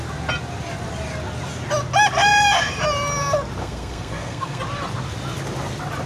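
A rooster crows once, a loud drawn-out cock-a-doodle-doo about one and a half seconds in, over a steady low background hum.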